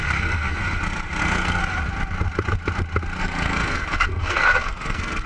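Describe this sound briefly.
Go-kart engine running hard on a lap, heard close up from the kart itself. Its note rises and falls gently with speed through the corners over a steady low rumble.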